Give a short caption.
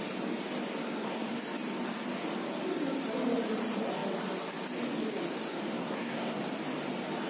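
Six-system (3+3) 100-inch flat knitting machine running: a steady mechanical whirring hiss from the carriages and machine as it knits.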